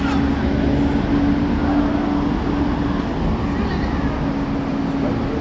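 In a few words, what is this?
traffic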